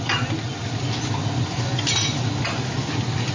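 A few sharp clinks and scrapes of a metal ladle and utensils against ceramic bowls and a pot at a noodle stall, the longest about halfway through, over a steady low hum.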